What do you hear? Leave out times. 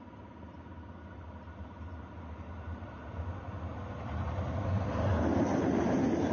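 Locomotive-hauled passenger train on an electrified line approaching and passing close.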